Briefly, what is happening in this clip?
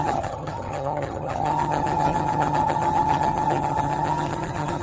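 Electric sewing machine stitching a seam. There are two short bursts.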